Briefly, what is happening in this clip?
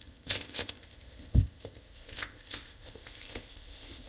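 Plastic shrink-wrap being peeled and torn off a cardboard laptop box: a faint scatter of short crackles and taps as the film comes away.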